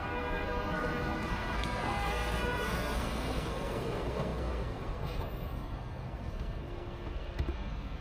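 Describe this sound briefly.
City street traffic noise with a steady low rumble, heard from a moving bicycle.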